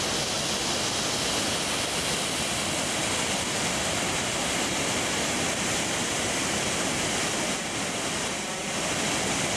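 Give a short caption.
The Stuibenfall, a large alpine waterfall, plunging and churning.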